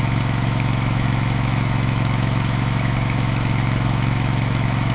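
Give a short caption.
A small engine running steadily with a low, even hum.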